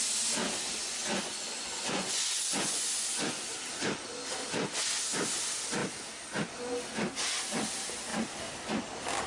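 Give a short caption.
Steam locomotive working a passenger train.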